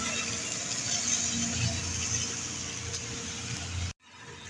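Shipyard ambience: a steady machine hum under general work noise. It cuts out abruptly about four seconds in and comes back quieter.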